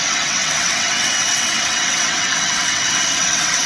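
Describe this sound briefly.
Small electric air pump running steadily, blowing air through its nozzle onto glowing barbecue charcoal to fan the coals into flame: a steady motor whine over rushing air.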